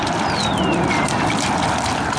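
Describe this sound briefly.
Water splashing and trickling as a Vizsla puppy and a black dog wade through a shallow muddy pond, with short splashy clicks over a steady outdoor background noise.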